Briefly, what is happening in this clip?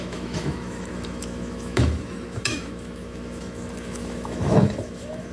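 Fork clinking and knocking on a plate of cut-up pizza, several sharp clicks over a steady low hum.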